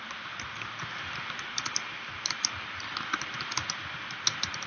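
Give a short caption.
Typing on a computer keyboard.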